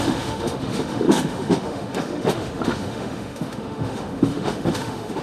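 Pak Business Express passenger train running, its wheels clattering over rail joints and the junction's points in sharp, irregularly spaced knocks over a steady rumble and hiss.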